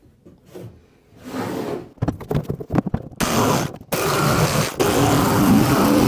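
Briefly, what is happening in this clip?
Plywood scraping and rubbing against wood and frame as a sole panel is worked and handled.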